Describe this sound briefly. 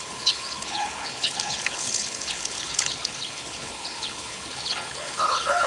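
Chickens clucking with scattered short chirps.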